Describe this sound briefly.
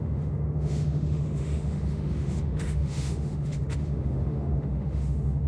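Steady low rumble of outdoor background noise, with a few faint short clicks scattered through it.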